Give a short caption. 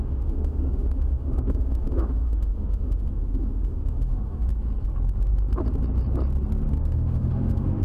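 Jeep Wrangler driving through town on wet pavement, heard from inside the cabin: a steady, loud low rumble of engine and road noise, with a few light knocks here and there.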